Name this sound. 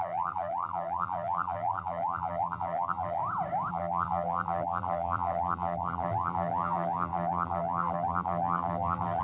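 siren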